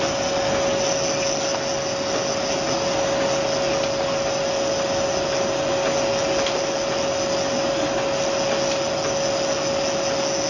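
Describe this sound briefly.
Semi-automatic carton folder-gluer running steadily: an even mechanical whir from its motor, belts and rollers, with one steady tone held throughout.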